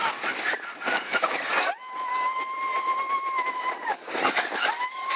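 Big Thunder Mountain Railroad mine-train roller coaster rattling along its track, with a rider's long, steady-pitched scream about two seconds in and a shorter one near the end.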